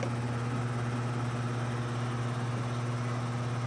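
Steady low hum of an idling engine, with one sharp click about a quarter of a second in.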